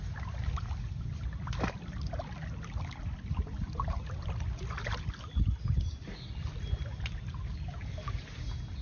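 Hands groping and splashing in shallow muddy ditch water, with small scattered splashes and two louder sloshes about five and a half seconds in, over a steady low rumble.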